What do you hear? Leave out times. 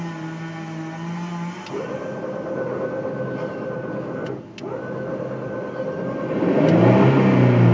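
An engine running at held speeds that shift in steps.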